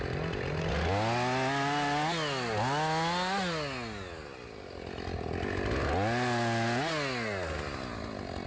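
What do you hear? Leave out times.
Husqvarna two-stroke chainsaw cutting through thin dead pine logs one after another.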